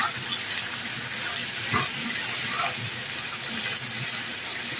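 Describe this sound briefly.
Pork liver, onion and greens sizzling steadily as they stir-fry in a pan, with a few light clicks of the stirring utensil against the pan.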